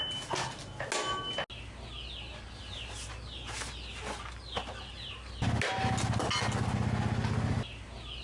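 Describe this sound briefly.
A heavy forged knife of tractor disc-plough steel chopping bamboo and wood on a wooden block: a long run of sharp chops, each with a brief metallic ring from the blade.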